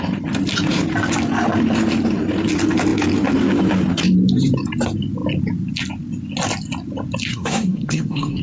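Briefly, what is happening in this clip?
A person eating instant fried noodles up close, slurping in strands and chewing with wet mouth sounds.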